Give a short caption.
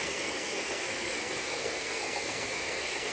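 Walk-through arch fountain, rows of water jets spraying across a walkway and splashing down onto the wet deck and into the lake: a steady rush of falling water.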